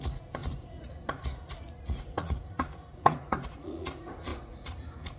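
Kitchen knife chopping scallions on a wooden cutting board: a run of sharp knocks, about three a second and uneven, the loudest a little past three seconds in.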